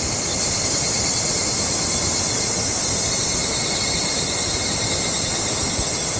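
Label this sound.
insects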